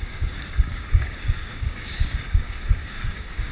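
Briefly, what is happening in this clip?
Mountain bike riding over a snow-covered trail, picked up by a rider-mounted action camera.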